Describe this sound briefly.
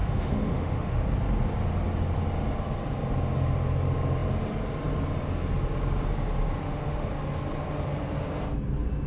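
Steady low rumble with an even hiss and no distinct knocks or clicks.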